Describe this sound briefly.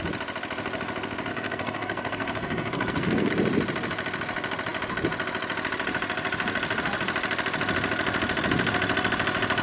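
Single-cylinder diesel engine of a two-wheel walking tractor running steadily under load with a knocking clatter as it drags steel cage wheels through a flooded rice paddy.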